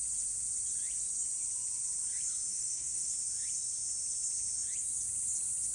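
A steady, high-pitched chorus of summer insects. Underneath it, a short sliding call repeats about once a second.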